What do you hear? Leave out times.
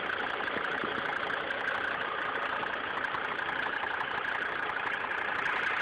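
Mercedes W124 2.5-litre five-cylinder turbo diesel engine idling steadily.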